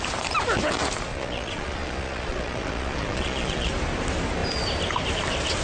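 Eurasian wolves giving a few soft, faint whines in the first second, then a quiet background with a few brief high chirps.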